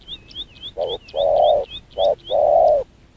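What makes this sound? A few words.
dove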